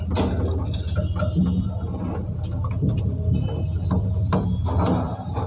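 Passenger lift running: a steady low hum with scattered clicks and knocks from the moving cabin, cutting off abruptly near the end.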